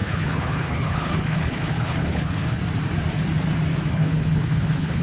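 A steady low mechanical drone, like a motor or engine running, holding even throughout.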